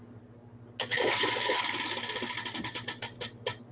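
Voilamart spin-to-win prize wheel spinning, its pointer ticking against the pegs. The ticks start about a second in as a fast rattle, then space out and slow until the wheel stops.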